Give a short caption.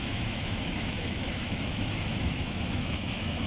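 Steady rushing of a river's current over rocks into a pool, a continuous low roar with hiss and no breaks.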